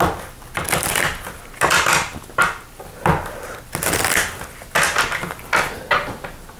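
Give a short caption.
A tarot deck being shuffled by hand.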